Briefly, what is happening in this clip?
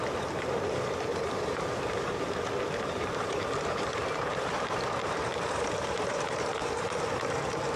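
A small live-steam garden-railway locomotive running with its coaches, wheels clicking over the track.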